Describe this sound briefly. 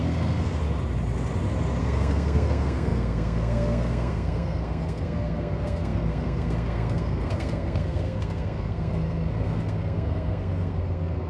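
Scania N94UB single-decker bus heard from inside the saloon, its Scania DC9 9-litre five-cylinder diesel and ZF Ecomat automatic gearbox pulling the bus along.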